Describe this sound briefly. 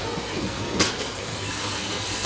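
Machinery of a bottle filling and labeling line running: a steady mechanical hum and hiss, with four short, sharp clacks spread through.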